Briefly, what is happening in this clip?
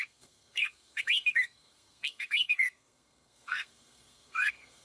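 Red-whiskered bulbul calling and singing in quick bursts of short, sharp notes, with a few brief pauses between phrases. These are the fired-up 'chè chéc' calls of a caged decoy bulbul, used to lure wild bulbuls.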